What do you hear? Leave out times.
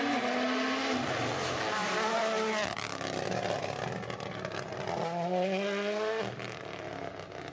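Toyota Yaris GR Rally1 rally car's turbocharged four-cylinder engine at full throttle. Its pitch climbs through the gears and drops sharply at each shift and braking, with a few sharp cracks along the way. It grows louder as the car comes up the road and passes close by.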